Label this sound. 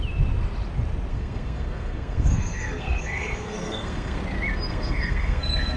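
birds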